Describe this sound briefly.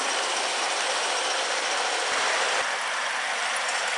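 Gauge 1 live-steam model of a BR Standard 4MT locomotive running along its track with a rake of coaches, a steady mechanical rattle of the running train.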